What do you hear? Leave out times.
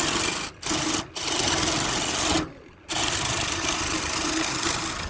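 Wood lathe running with a steady hum while a turning tool cuts into the spinning wooden vase blank, a rough scraping sound that comes and goes, broken by many short gaps.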